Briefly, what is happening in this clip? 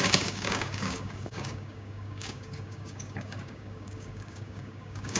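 Crisp toast crunching as a round cutter is pressed through it on a wooden board, with quieter rustling and small taps as the toast circles go into a metal muffin tin.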